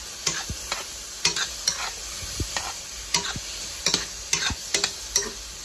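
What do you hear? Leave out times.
A utensil scraping and clacking against a skillet as sliced vegetables are stir-fried, with irregular clicks over a steady sizzle.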